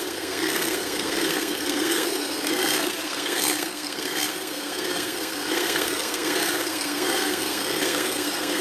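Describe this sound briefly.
Electric mixer's motor and twin wire beaters whipping cream and condensed milk in a ceramic bowl.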